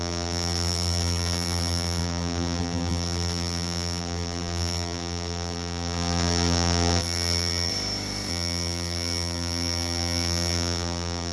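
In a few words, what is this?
bench grinder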